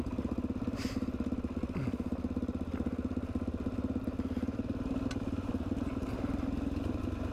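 Suzuki DR-Z400 trail bike's single-cylinder four-stroke engine running steadily at an even pitch, with a few light clicks over it.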